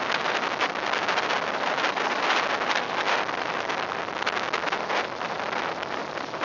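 Steady rushing noise of tropical-storm wind, with gusts buffeting the microphone in short crackles.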